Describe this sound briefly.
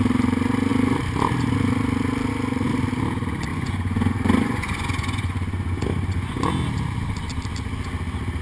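ATV engine idling.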